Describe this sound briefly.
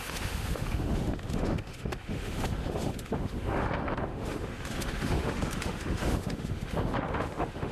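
Mountain bike riding fast down a dry dirt singletrack: steady wind rushing over the camera microphone, mixed with the tyres rolling on dirt and frequent rattles and knocks from the bike over bumps.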